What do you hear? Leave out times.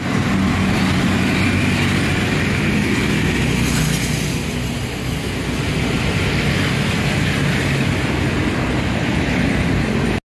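A bus engine running at idle, a steady low rumble.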